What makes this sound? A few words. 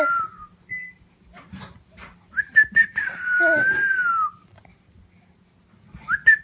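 whistling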